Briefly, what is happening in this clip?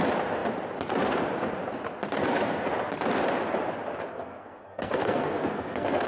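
Fireworks display: aerial shells bursting in a rapid, continuous string of bangs, each with a trailing echo. The barrage thins out and fades for a moment.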